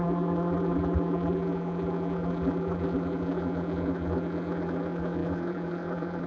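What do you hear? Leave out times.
2021 Husqvarna 701 Supermoto's single-cylinder engine through its Wings aftermarket exhaust, running steadily at road speed, heard from on the bike.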